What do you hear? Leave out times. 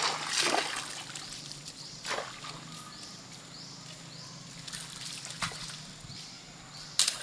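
Shallow muddy puddle water splashing and sloshing as young macaques sit and paddle in it. The splashes come in short bursts.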